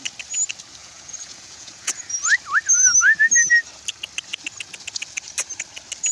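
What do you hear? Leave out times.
Birds chirping and whistling: a continual twitter of high chirps.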